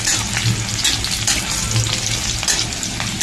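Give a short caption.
Chopped garlic and bay leaves sizzling in hot mustard oil in a steel kadai. A steel spatula stirs them, scraping and tapping sharply against the pan at irregular moments.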